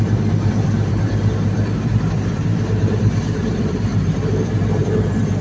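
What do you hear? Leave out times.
A lobster boat's engine running steadily under way, a constant low hum, with water rushing past the hull.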